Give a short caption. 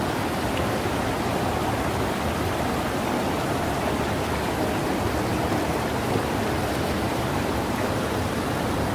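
Shallow mountain river running over boulders and through small cascades: a steady rush of water.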